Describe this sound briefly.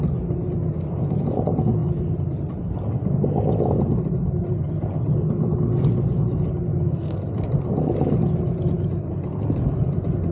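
Small fishing boat's engine running steadily.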